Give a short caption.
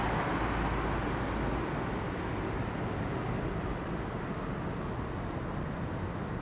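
City street traffic: a steady wash of passing cars.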